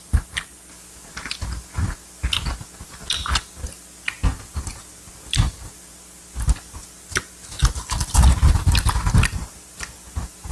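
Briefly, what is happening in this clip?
Crunchy biting and chewing of crispy fried chicken: sharp crackles of the fried coating, coming in bursts with short pauses between them.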